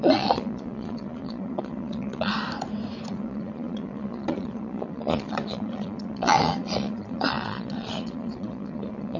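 A toddler eating from a spoon: chewing and short mouth sounds as he takes spoonfuls, with faint spoon clicks against the cup, over a low steady hum.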